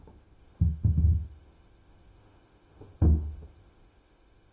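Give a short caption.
A series of knocks and thuds.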